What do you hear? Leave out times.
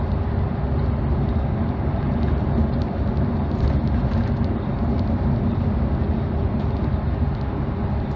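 Steady low rumble inside a road coach travelling at highway speed: engine hum and tyre noise, with a few faint light clicks.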